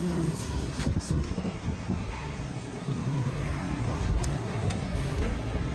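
Car engine running and road noise heard from inside the cabin as the car rolls slowly, with a steady low hum settling in about halfway through.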